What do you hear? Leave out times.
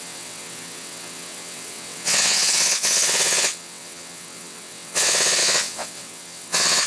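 Airsoft gun firing short full-auto bursts, a rapid even rattle of shots.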